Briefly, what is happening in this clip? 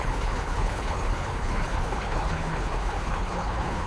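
Steady road traffic on a wet road: the tyres swish and hiss over the wet surface in a continuous wash, with no single passing vehicle standing out.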